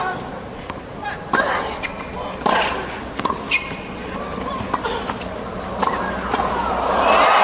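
Tennis ball hits and bounces during a hard-court rally: sharp hits about a second apart, with short grunts from the players on some of the strokes.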